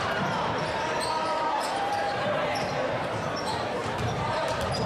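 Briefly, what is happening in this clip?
A basketball dribbling on a hardwood gym floor under steady spectator chatter, echoing in a large gymnasium.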